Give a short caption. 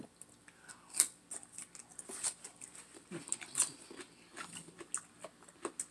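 Close-miked eating: chewing and crunching with many small wet mouth clicks as pieces of food dipped in sauce are eaten.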